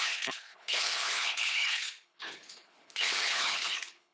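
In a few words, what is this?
impact wrench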